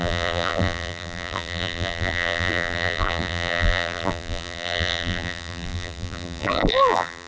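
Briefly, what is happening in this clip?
Water splashing and sloshing around a camera held at and below the surface of a lake, with muffled underwater sound between the splashes.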